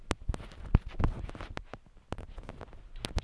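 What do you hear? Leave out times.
Footsteps and handling noise from a hand-held phone being carried across a room: irregular low thumps and sharp clicks.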